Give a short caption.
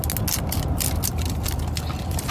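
Crinkly plastic wrapping on an LOL Surprise ball crackling as it is peeled and unwound by hand, in many quick irregular crackles, over a steady low hum.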